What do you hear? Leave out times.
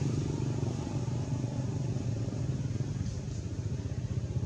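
A motor vehicle engine running steadily with a low, pulsing hum.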